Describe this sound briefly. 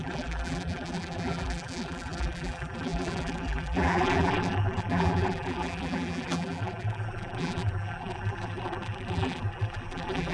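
Oxy-acetylene welding torch (DHC2000, #2 tip) burning steadily while welding steel exhaust pipe, giving a steady rushing noise with a low hum that comes and goes.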